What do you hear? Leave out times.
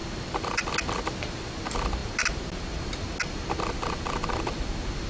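Grey long-eared bat scrabbling at a dish of mealworms: soft rustling.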